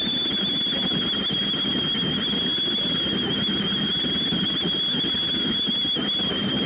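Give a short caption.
Keikyu New 1000 series train running at speed, heard from the front of the car: a loud, steady rush of wind and running noise. A thin, steady high whistle sits over it throughout.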